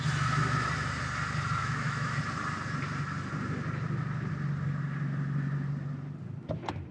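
Mercedes-Benz SLK 55 AMG's V8 engine running at low speed as the car rolls into a parking space and stops. The engine sound fades about six and a half seconds in, followed by a few sharp clicks near the end.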